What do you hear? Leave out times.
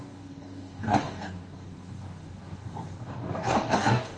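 Hydraulic excavator's diesel engine running steadily under working load. Over it come irregular crashes and cracks of wood and debris as the machine breaks and shifts a fallen tree.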